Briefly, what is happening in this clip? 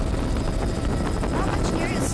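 Steady helicopter cabin noise: the rotor and engine drone running evenly throughout, heard from inside the aircraft during low-level flight.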